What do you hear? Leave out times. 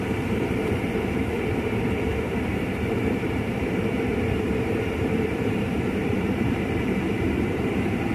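Inside a car's cabin: steady low road and engine rumble while driving, easing off a little as the car slows to a stop and sits at a traffic light.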